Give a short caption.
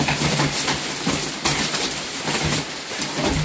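Irregular light knocks, creaks and rustles from a bamboo bed platform and its woven mat as two small children roll and wrestle on it.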